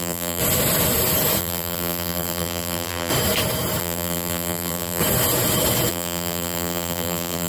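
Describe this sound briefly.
A CO2 laser cutting machine running while cutting gold mirror acrylic: a steady mechanical rush with a constant hum under it. The noise changes character abruptly a few times.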